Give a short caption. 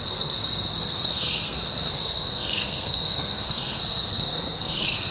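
Insect chorus: a steady high-pitched trill.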